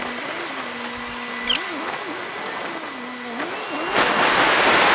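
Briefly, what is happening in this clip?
Car driving, heard through a small action camera's built-in microphone.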